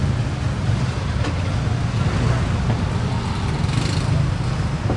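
Steady low engine rumble of street traffic, with a brief hiss about four seconds in.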